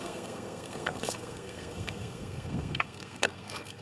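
Longboard wheels rolling on asphalt: a steady rolling noise with wind on the microphone, easing a little near the end, with a few sharp clicks about a second in and near the end.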